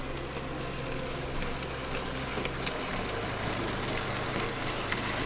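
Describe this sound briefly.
OO gauge model trains, among them a Hornby Terrier tank engine, running on the track: a steady rumble and whirr of wheels and motors, with a few sharp clicks.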